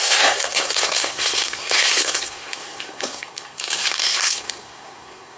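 Plastic snack packaging crinkling in a run of irregular bursts as a cardboard snack box is rummaged and a plastic-wrapped waffle cookie is taken out. The crinkling stops about four seconds in.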